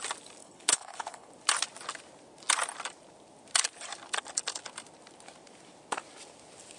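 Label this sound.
ice pole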